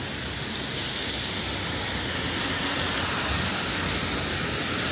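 Steady city street noise in the rain, a broad hiss of traffic and wet-weather sound that grows gradually louder toward the end.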